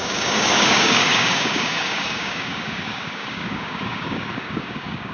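Airbus A319-112's CFM56 turbofan engines running on landing approach, a broad jet whine and rush that is loudest about a second in and then fades. Wind buffets the microphone toward the end.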